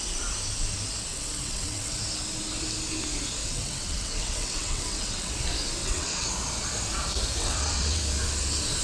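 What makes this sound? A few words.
cicada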